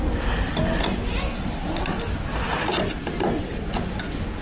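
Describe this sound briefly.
Metal scraper blade scraping old paint off a wooden cot rail.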